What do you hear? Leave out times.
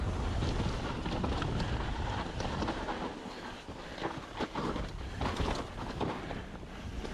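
Wind rushing over the camera microphone as a full-suspension mountain bike descends rough rocky trail, tyres rolling and crunching over rock and gravel, with frequent sharp knocks and rattles from the bike as it hits rocks.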